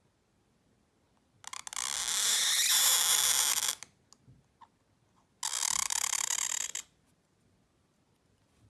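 Calligraphy pen nib scratching across paper in two strokes: a long one of about two and a half seconds starting about one and a half seconds in, and a shorter one of about a second and a half near the end.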